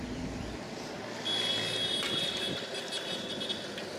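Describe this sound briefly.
A motor engine running.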